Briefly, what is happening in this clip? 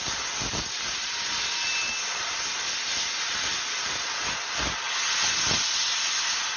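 Fiber laser cutting machine cutting 2 mm brass sheet.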